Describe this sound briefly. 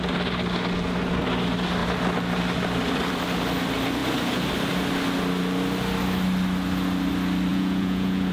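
Yanmar 240 hp turbo diesel of an aluminium jet boat with a Hamilton jet drive, running at speed as a steady drone, with water rush and wind on the microphone.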